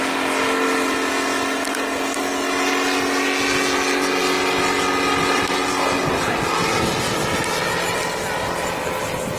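Saito FG-60R3 three-cylinder 60cc petrol radial engine of a large radio-controlled model plane running steadily in flight, its propeller drone holding an even pitch and thinning out about five and a half seconds in. A few sharp clicks are heard over it.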